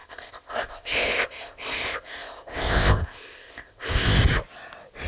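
Heavy breathing close to the microphone: loud, noisy breaths about once a second, the breathing of someone out of breath after running about.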